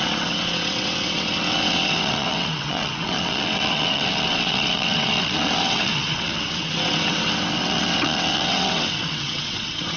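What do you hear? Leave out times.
Yamaha YZ250F dirt bike's single-cylinder four-stroke engine running under load on a rough trail, its pitch rising and falling as the throttle is worked over the bumps.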